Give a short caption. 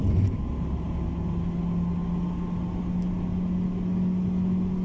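Car driving at highway speed.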